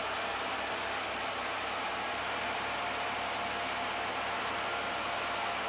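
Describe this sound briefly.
Freshly rebuilt Corvair air-cooled flat-six engine running steadily on its initial break-in run, just after its first start following the rebuild, with a steady whine over the engine note.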